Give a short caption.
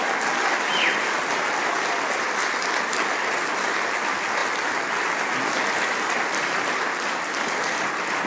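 Audience applauding steadily, sustained clapping throughout, with a few faint whoops.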